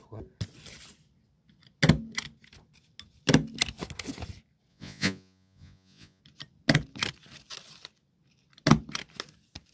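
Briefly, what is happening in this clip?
Kraft paper and cloth lining handled on a cutting mat: crinkling and rustling paper with a few soft thuds as the sheet is laid and smoothed down.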